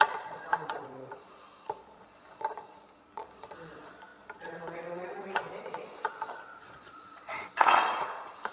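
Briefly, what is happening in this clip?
Scattered metallic clicks and clinks of hand tools as a long steel screw is turned by hand into a pine beam and a wrench is fitted to it, over a faint steady hum.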